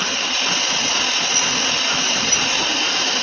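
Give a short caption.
CNC vertical milling machine running a drilling program: a steady high hiss and whine from the spindle and machine, with a few faint ticks.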